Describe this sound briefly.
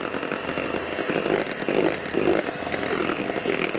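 Electric hand mixer running, its beaters churning whipped cream through a batter in a glass bowl.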